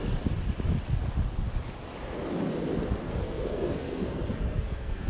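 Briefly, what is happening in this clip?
Wind buffeting the microphone over sea surf washing against rocks.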